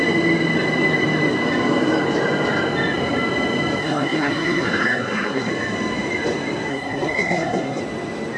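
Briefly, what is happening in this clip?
London Overground Class 378 electric multiple unit running into the platform and slowing to a stop: wheel and brake squeal held as a steady high-pitched tone over the rumble of the carriages.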